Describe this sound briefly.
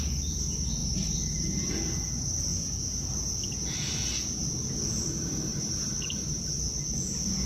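A steady, high-pitched insect drone, with a few faint, short bird chirps.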